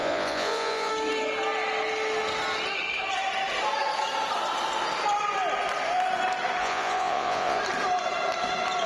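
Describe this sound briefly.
Basketball game on a hardwood court: the ball bouncing on the floor, with many short squeaks scattered throughout, the kind rubber-soled basketball shoes make on hardwood, and voices calling on the court.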